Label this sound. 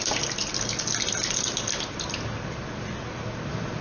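pouring liquid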